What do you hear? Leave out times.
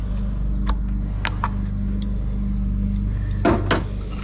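Hand tools clinking and tapping on the steel parts of a New Holland round baler while a new chain idler bearing is fitted. Scattered light clicks.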